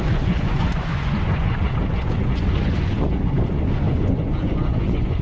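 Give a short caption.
Fishing boat under way at sea: a steady, loud wash of wind buffeting the microphone over the boat's running and water noise.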